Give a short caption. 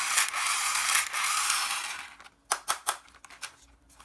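Hands handling a plastic toy racing car.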